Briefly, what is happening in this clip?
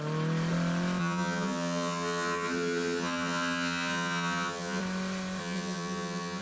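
Engine of a Honda-powered Ariel Atom race car, heard from its open cockpit under hard driving, its pitch rising and falling repeatedly as the revs climb and drop through the corners.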